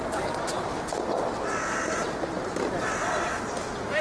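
Soft tennis rally: sharp pops of the soft rubber ball off the rackets, two loud ones about a second and a half apart, with two short harsh calls between and after them.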